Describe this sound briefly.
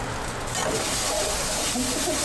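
A few sharp clicks and clatters of cooking utensils.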